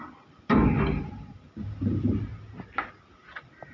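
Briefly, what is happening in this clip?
Irregular clanks, knocks and scrapes of steel parts being handled while the thresher basket (concave) of a Swaraj combine harvester is fitted.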